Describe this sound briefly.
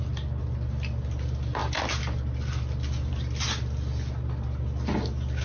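Toy kitchen pots, pans and utensils being handled during pretend cooking.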